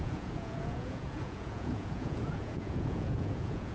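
Thunderstorm: rain and gusting wind through the trees, with a steady low rumble of wind on the microphone.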